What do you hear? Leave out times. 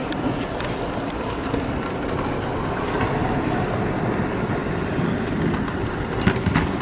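Bachmann LBSC H1 Atlantic OO gauge model steam locomotive running light on layout track.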